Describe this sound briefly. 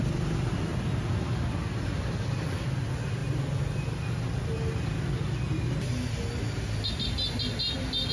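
Steady low rumble of street traffic. A few short bursts of light, rapid clicking and one sharp click sound over it.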